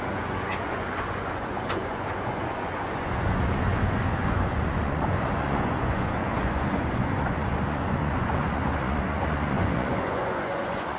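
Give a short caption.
A car being driven on a road: steady road and engine noise.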